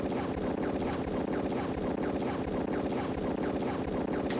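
Dubbed-in battle gunfire: rapid shots over a steady rumble, dense and loud, cutting off abruptly near the end.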